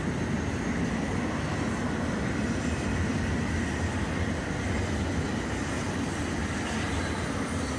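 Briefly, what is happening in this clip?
Double-stack intermodal freight cars rolling past at speed.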